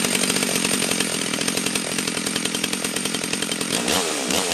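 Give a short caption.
Stihl 036 (MS 360) chainsaw's 61 cc single-cylinder two-stroke engine running just after a cold start.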